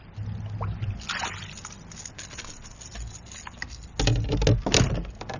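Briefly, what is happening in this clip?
Water splashing and sloshing in irregular bursts as a small smallmouth bass thrashes at the surface on the line beside a kayak and is scooped up in a landing net.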